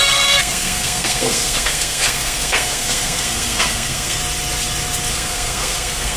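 Mung bean broth simmering in a wok, a steady bubbling hiss with a few faint clicks.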